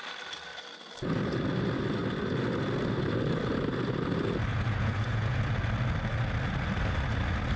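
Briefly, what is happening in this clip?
Small 3D-printed RC car with a brushed drill motor and belt drive, heard first from the roadside.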